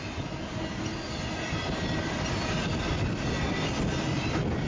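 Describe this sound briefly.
BNSF double-stack intermodal freight cars rolling past: a steady rumble and clatter of steel wheels on rail.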